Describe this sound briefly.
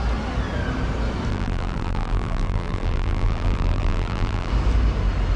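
Road traffic on a city street.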